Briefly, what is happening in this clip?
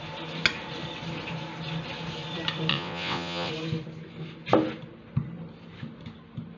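Kitchen knife chopping an apple on a wooden cutting board.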